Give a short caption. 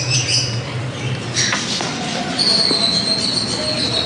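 Small birds chirping.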